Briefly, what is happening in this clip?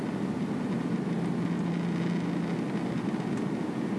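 Airbus A330-300 cabin noise during the climb after takeoff: a steady drone of jet engines and rushing air.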